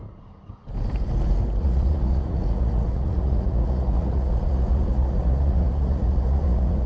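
Seawind 3000's Lycoming IO-540 six-cylinder engine starting: a click, a brief burst of starter cranking, then the engine catches about half a second in and runs loud and steady.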